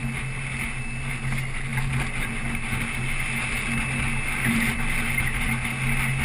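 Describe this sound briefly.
Boat motor running at a steady, even hum.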